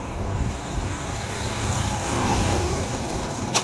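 450-size RC helicopter descending in autorotation, its unpowered rotor whooshing over wind noise, with a faint high whine that rises and then falls. A sharp click near the end as it touches down on the grass.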